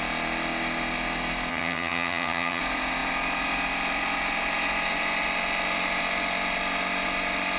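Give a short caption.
Formula First race car's air-cooled Volkswagen flat-four engine at racing speed, heard from on board.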